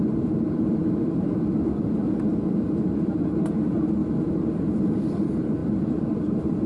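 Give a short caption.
Steady cabin drone of a Boeing 737-700's CFM56-7B engines at idle thrust while the airliner taxis, heard from a seat over the wing.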